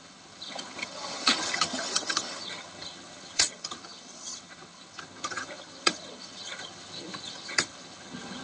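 Sharp metal clicks and handling noise from snap ring pliers working at the snap ring on a Massey Ferguson Multi-Power input shaft housing. There is one loud click about three seconds in and two lighter ones later, with soft rustling of parts and the rag in between.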